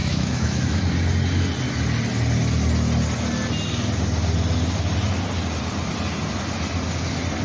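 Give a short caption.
Road traffic passing close by: a steady low rumble of engines and tyres, with a few short horn toots.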